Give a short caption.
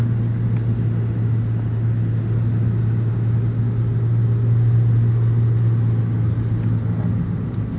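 Car driving noise heard inside the cabin.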